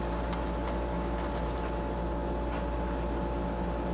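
HO scale model commuter train running slowly along the track: a steady electric motor hum with a couple of held tones, and a few light irregular clicks from the wheels on the rails.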